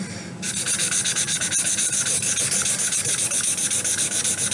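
Green marker colouring in on sketchbook paper: a steady run of quick back-and-forth scratchy strokes. There is a brief pause just after the start.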